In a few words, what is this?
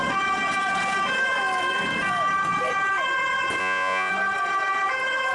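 siren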